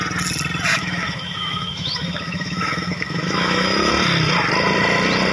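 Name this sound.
motorcycle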